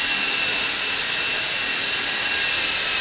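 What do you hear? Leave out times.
Walkera Dragonfly 4 RC helicopter's electric motor and rotors whining at a steady high pitch.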